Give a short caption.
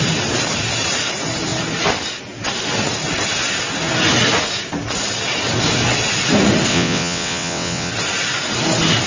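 A 1000 W fiber laser tube cutter cutting metal tube.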